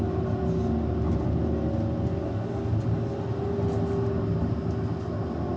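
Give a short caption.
Inside a tram in motion: steady running rumble of the motors and wheels on the rails, with humming tones that drift slowly up and down in pitch.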